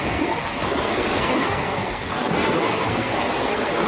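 Shallow lake water lapping and swishing around people wading, a steady hiss of small waves with a couple of slightly louder swells.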